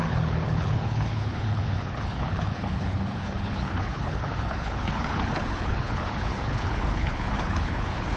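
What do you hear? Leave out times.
Road traffic on a beachfront street: cars passing over a steady low rumble.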